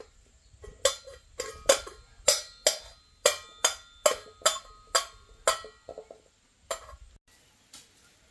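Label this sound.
hand tool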